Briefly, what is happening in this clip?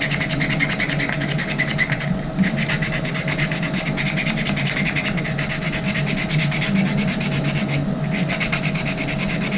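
Hand sanding of a 3D-printed plastic robot bicep part: continuous abrasive rubbing strokes, broken by a few brief pauses.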